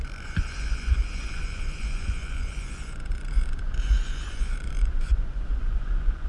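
Small outboard motor running steadily at slow trolling speed, with a fishing reel cranked in two spells as a hooked lake trout is brought toward the boat.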